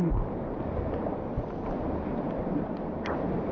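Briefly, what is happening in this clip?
Fast, swollen floodwater of a muddy river rushing and churning close to the microphone, as a steady noise.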